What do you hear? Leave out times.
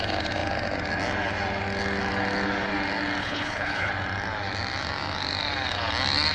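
Chainsaw engine running and revving up and down repeatedly, over a steady low engine hum from the vehicles on the road.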